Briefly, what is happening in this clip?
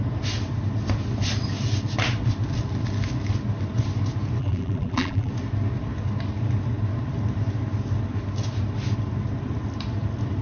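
Kitchen background while chapatis fry in a pan: a steady low hum with a few light clicks of a utensil against the pan.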